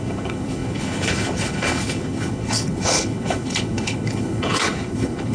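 Hands rummaging in a fabric backpack: scattered small clicks and brief rustles, with one sharper, louder rustle about four and a half seconds in, over a steady low room hum.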